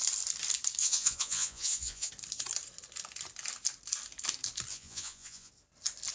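Foil Pokémon booster-pack wrappers crinkling as packs and trading cards are handled, a dense run of crackles that stops briefly just before the end.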